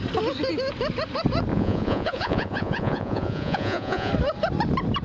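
Several people laughing and shrieking in quick, broken bursts aboard a fast-spinning Scrambler amusement ride, over the ride's constant low rumble.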